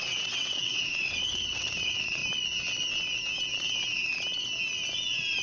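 Fireworks from a mass battery ignition near their end, as the last batteries burn out: a steady high whistle, wavering slightly in pitch, over a faint hiss.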